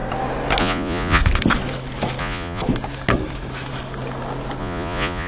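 A few sharp clicks and knocks, the loudest about two and a half seconds in, over a steady low hum.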